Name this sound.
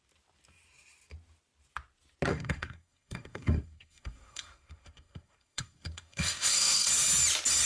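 cordless drill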